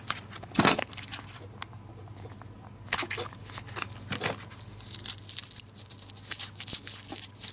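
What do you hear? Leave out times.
Crinkling and rustling of a small foil-lined gum wrapper as it is pulled out, unwrapped and folded by hand, with scattered sharp clicks. About half way through there is a longer stretch of dense crinkling.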